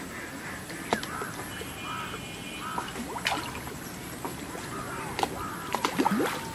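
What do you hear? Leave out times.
Short animal calls, several in a row, each rising and falling, over a faint background with a few scattered clicks.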